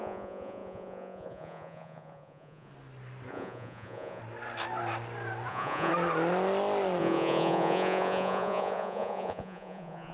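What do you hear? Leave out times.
Mini Cooper S race car's four-cylinder engine revving hard up the climb.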